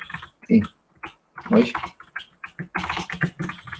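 Computer keyboard typing, a run of quick keystrokes in the second half, with a few short murmured syllables from a man's voice earlier on.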